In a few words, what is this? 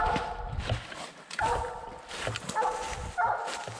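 dog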